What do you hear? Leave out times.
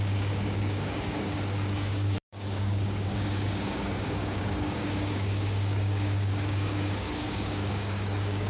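Sugar mill machinery running: a loud, steady industrial drone with a constant low hum under a wash of noise.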